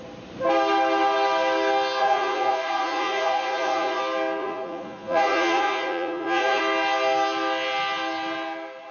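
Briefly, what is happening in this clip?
Air horn of a GE C30-S7 MP diesel locomotive sounding a chord of several tones in a string of long blasts with short breaks: the warning for a road grade crossing.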